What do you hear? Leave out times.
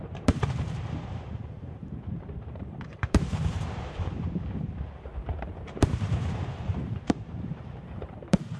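Daytime fireworks display: aerial shells bursting overhead in a barrage of sharp bangs over a continuous low rumble.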